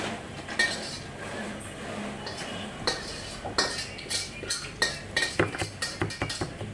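Chef's knife chopping garlic cloves on a plastic cutting board: a few separate knocks at first, then rapid chopping from about three and a half seconds in.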